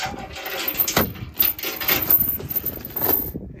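Steel lifting chain clinking and knocking against its hook and bracket as it takes up the load of a bulk feed bag in a pickup bed, with scattered metallic clicks. A tractor engine runs steadily underneath.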